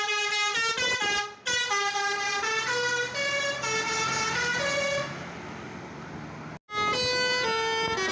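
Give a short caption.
Indonesian bus 'basuri' horn, a multi-trumpet air horn, playing a tune note by note in stepped pitches.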